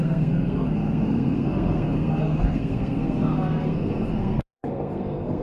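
Running noise inside a Pilatus Railway electric cog-railway car on the climb, a loud steady rumble with passengers' chatter over it. The sound breaks off for an instant about four and a half seconds in, then a similar steady noise resumes.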